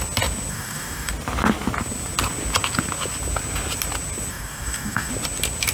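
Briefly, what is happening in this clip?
Scattered light clicks and taps of a tool prying at the plastic back cover of a Sony RMT2100 remote control.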